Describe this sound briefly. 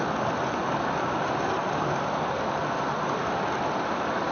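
Steady, even rolling noise of a long string of G-scale model freight cars running over garden-railway track.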